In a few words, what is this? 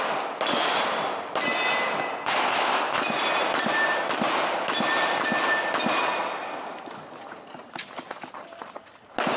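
handgun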